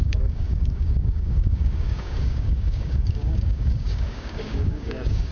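Wind buffeting the microphone, a fluctuating low rumble, with murmured voices of a crowd underneath, clearest in the second half.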